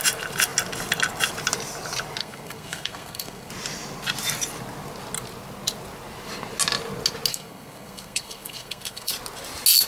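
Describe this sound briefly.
Hand socket ratchet tightening a 12 mm lower-unit bolt on an outboard.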